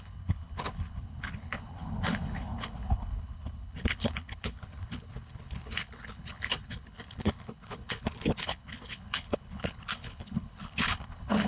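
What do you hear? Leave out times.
Scattered clicks, taps and scrapes of hands taking apart a three-prong power cord plug, handling its plastic housing and the cord's wires.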